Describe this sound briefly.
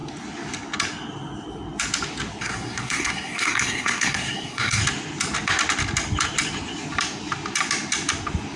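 Hard plastic clicks and clacks of a Kenner M.A.S.K. Jackhammer toy truck being handled and its moving parts worked: a few separate clicks.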